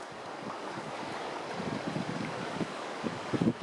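Wind buffeting the microphone over shallow seawater, with low irregular rumbling and some water sloshing as someone wades through ankle-deep water.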